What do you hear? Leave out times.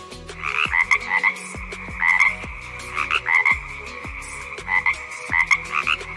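Frog croaking repeatedly.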